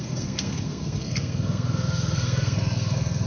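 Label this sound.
vehicle engine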